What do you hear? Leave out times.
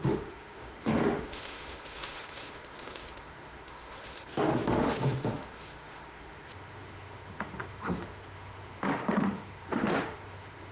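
Irregular knocks, clacks and plastic crinkling from handling the parts and packaging of a DeWalt DW735X thickness planer on a workbench.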